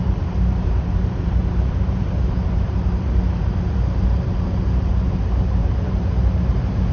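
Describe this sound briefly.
Heavy truck's diesel engine idling: a steady, even low rumble.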